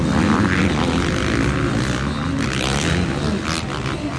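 Pack of supercross dirt bikes racing, several engines revving up and down at once with overlapping notes.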